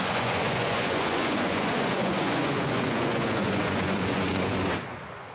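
The SuperDraco abort engines of a SpaceX Dragon 2 capsule firing at full thrust in a pad abort, a very loud, steady rushing noise that cuts off suddenly a little after four and a half seconds in.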